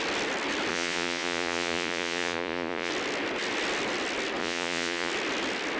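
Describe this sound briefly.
Strong wind blowing steadily across the microphone, a loud, even rushing noise.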